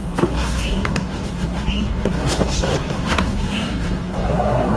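Light rustling and scattered clicks of cardboard packaging being handled, over a faint steady hum. A few faint, short high squeaks come through now and then.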